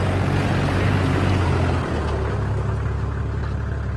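Toyota Land Cruiser 4x4's engine running as it drives slowly past close by, with a rushing noise over it. The low engine note drops about two seconds in.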